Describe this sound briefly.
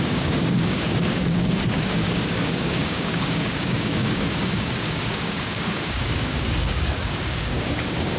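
Thunder rumbling again and again over steady rain.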